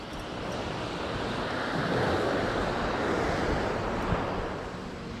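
Surf on a beach: a wave swells up and washes in, loudest about one and a half to three and a half seconds in, then ebbs away. Wind rumbles on the microphone.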